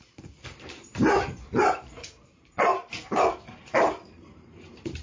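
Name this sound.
dog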